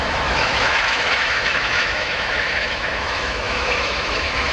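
LV-class steam locomotive drifting slowly toward the listener, giving a steady rushing hiss of escaping steam and exhaust over a low rumble.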